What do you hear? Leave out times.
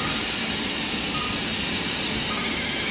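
High-speed surgical micro-drill fitted with a 0.6 mm diamond burr.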